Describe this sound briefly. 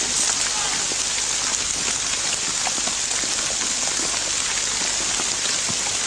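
Steady rain falling: an even hiss sprinkled with many small drop ticks.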